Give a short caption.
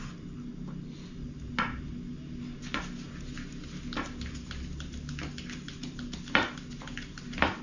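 Flour being sifted through a wooden-rimmed sieve over a large aluminium basin: soft shaking with irregular sharp knocks and clinks as the sieve frame strikes the metal basin, a few of them louder. A steady low hum runs underneath.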